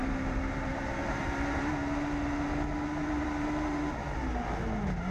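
Legends race car's Yamaha motorcycle engine heard onboard at high, steady revs, the pitch slowly climbing along the straight. Near the end the revs fall and dip sharply twice, typical of braking and downshifting for a corner.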